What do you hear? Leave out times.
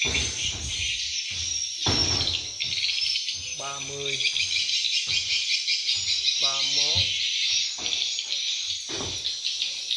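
Swiftlet calls, a dense, high chirping that never lets up, inside a swiftlet house fitted with tweeter speakers that play such calls to lure the birds.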